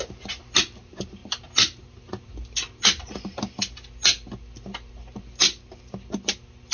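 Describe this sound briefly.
End-cutting nippers snipping off threaded heel nails sticking up from a boot's heel seat.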